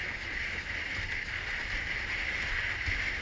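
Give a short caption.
Wind buffeting an action camera's microphone and water rushing past a windsurf board sailing through choppy water: a steady rush with a deep rumble beneath it.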